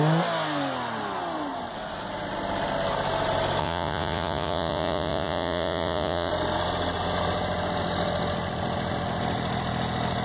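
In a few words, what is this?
car engine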